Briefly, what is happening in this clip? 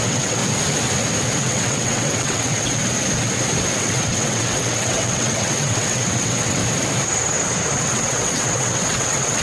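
Steady high-pitched insect chirring over a background hiss.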